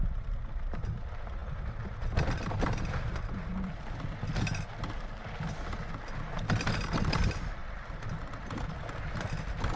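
Mountain bike rolling over a rocky dirt trail: tyres crunching on dirt and small rocks, the bike knocking and rattling over the bumps, under a steady rumble. The rattling is heaviest around two and a half seconds in and again around six and a half seconds in.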